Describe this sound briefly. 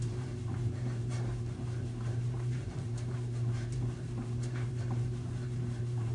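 Soft, scattered thuds and scuffs of sneakers on carpet from jogging in place, over a steady low hum that is the loudest sound.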